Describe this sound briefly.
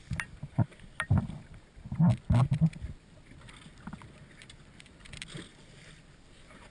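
Knocks and thumps of dive gear being handled on the deck of an inflatable boat.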